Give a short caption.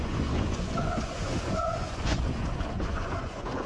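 Mountain bike ridden fast down a rough trail: tyres rumbling over dirt and rock, with the chain and frame rattling.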